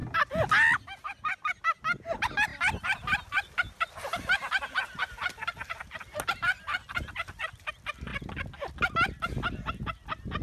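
Loud, rapid, cackling human laughter that runs almost without a break, with a rising shriek about half a second in.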